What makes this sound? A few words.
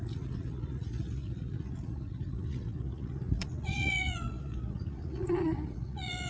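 cat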